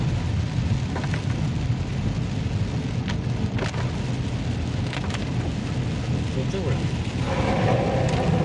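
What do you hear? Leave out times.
Inside a car's cabin while driving through typhoon rain: a steady low rumble of engine and tyres on the wet road, under a hiss of rain on the car, with scattered light ticks.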